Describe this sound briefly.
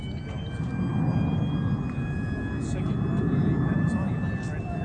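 A B-29 Superfortress engine starter spinning up.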